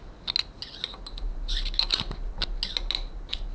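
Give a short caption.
Steel screwdriver tips clicking and scraping against a motorcycle's steering-head bearing race as it is pried out of the head tube.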